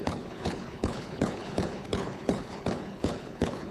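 Many legislators thumping their desks in applause: a fast, even pattern of thuds, about three a second.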